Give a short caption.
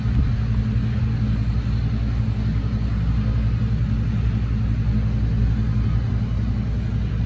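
John Deere 9760 combine running, a steady low engine drone.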